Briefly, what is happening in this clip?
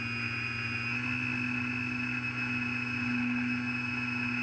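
RC aircraft's motors and propellers heard from its onboard camera.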